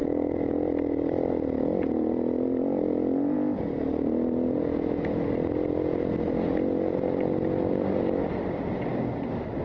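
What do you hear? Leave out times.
A bike descending a stony dirt and gravel race trail: wind on the microphone and the clatter of the bike over rocks and ruts.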